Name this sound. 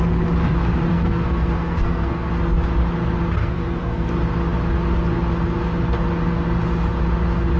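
microwave oven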